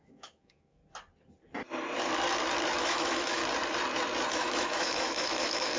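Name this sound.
power tools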